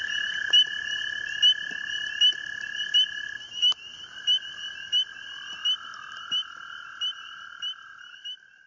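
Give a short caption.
A chorus of frogs calling.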